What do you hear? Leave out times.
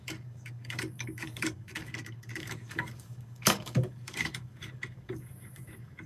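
Bare copper ground wires being twisted together with lineman's pliers and a wire nut screwed onto them in a plastic electrical box: irregular small clicks, ticks and scrapes of metal and wire.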